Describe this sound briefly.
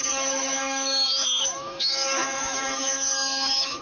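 CNC router spindle whining at a steady pitch while its bit cuts yew wood.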